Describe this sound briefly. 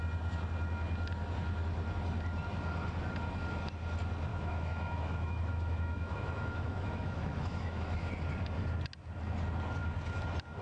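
Double-stack container train's well cars rolling past at a grade crossing: a loud, steady rumble and rattle of wheels on the rails.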